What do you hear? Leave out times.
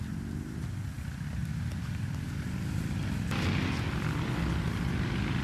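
Wind rumbling and buffeting on the microphone.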